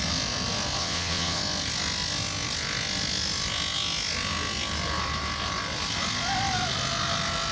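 Bench grinder motor running steadily while a sandal sole is held against its sanding wheel, the sole grinding on the abrasive.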